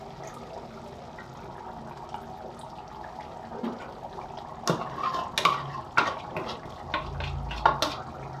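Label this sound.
cooking pot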